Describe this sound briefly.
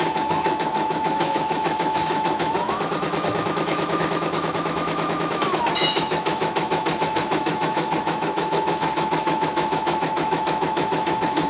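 CNY computerized embroidery machine stitching a design.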